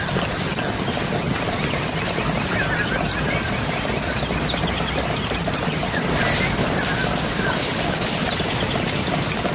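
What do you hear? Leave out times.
Outdoor ambience.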